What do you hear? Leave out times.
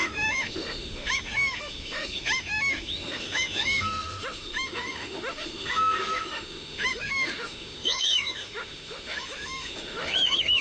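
A chorus of many birds calling over one another.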